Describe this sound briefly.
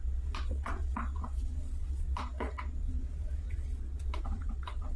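Plastic spatula scraping soft margarine from a tub and tapping against the tub and a stainless steel mixing bowl: scattered light clicks and taps.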